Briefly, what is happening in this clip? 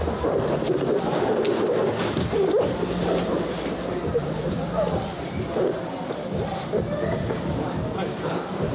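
Grappling on gym mats: irregular scuffling and occasional thuds of bodies on the padding, over background voices and a steady low hum.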